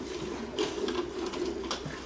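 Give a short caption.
Hand milking of a Gir cow: streams of milk squirting steadily into a stainless steel bucket, with a few light clicks.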